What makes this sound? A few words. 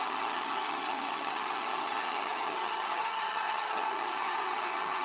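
band saw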